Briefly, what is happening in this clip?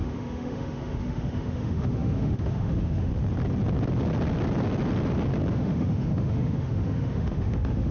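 Donzi 43 ZR and 38 ZR offshore powerboats running at high speed.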